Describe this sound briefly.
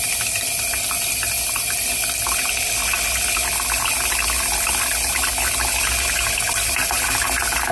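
Kitchen tap water running into a plastic tub of pork blood jelly cubes, splashing and filling the tub.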